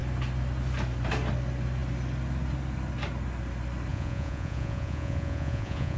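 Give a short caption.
Old Caterpillar hydraulic excavator's diesel engine running steadily under load while digging mud, with a steady whine over the engine and a few sharp knocks from the working arm and bucket.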